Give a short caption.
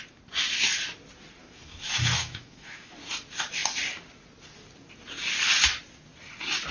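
Block of packed green kinetic sand crunching and crumbling as hands squeeze and break it apart.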